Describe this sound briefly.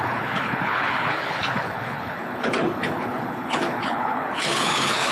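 Scattered metallic clinks and knocks of tools working bolts on a steel truck frame, over a steady background noise.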